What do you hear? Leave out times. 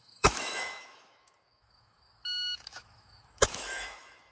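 Shot timer beeping.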